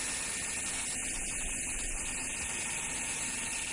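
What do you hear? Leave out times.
Woodworking band saw running with a steady whirring hiss.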